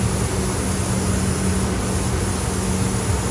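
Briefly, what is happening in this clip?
Paint booth ventilation fans running with a steady low hum, under the hiss of an air-powered paint spray gun.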